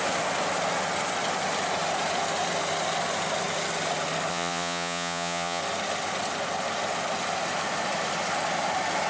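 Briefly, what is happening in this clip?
Crown Sumo rice combine harvester running steadily while cutting and threshing rice: its engine and harvesting mechanism make an even, unbroken mechanical noise.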